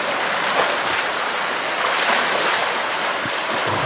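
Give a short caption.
Water splashing and sloshing in surges as a polar bear thrashes and pushes a floating plastic barrel around in its pool.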